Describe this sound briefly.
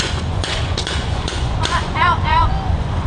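Machine Vapor paintball gun fired shot by shot through a chronograph to read its velocity.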